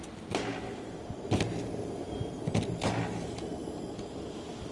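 Four sharp knocks, spaced about a second apart with the last two close together, of a kitchen knife striking a cutting board as onions are cut, over a steady background hiss.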